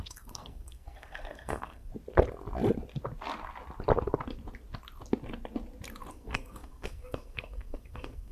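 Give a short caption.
Biting and chewing Portuguese egg tarts (pastel de nata): the flaky puff-pastry shell crackles and crunches in irregular bursts, with soft chewing in between.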